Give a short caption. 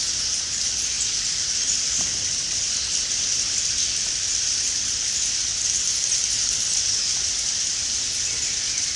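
Rainforest ambience.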